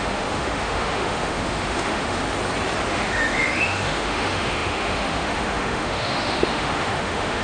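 Steady outdoor background noise with a few faint, short bird chirps scattered through, and a single brief click about six and a half seconds in.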